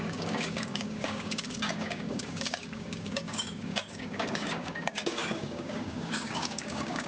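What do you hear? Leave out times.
Kitchen work: a steady watery hiss.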